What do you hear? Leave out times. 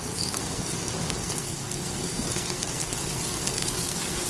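Cubes of raw meat searing on a hot cast-iron griddle: a steady sizzle full of fine crackles, with a faint steady hum beneath.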